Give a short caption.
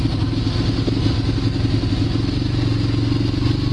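ATV (quad bike) engine heard from on board, running steadily under way on a dirt track without sharp revving.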